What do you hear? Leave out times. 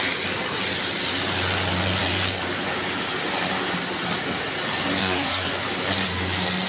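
High-pressure water spray hissing from a washer lance against a wall and windows, over the steady drone of the engine driving the pump.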